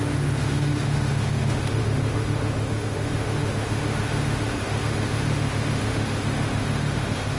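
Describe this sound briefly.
Volvo 850 T5's turbocharged five-cylinder engine idling steadily, with its vacuum-line leaks repaired.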